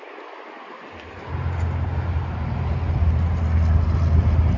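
Low rumble of traffic passing on a nearby highway, swelling from about a second in and growing steadily louder.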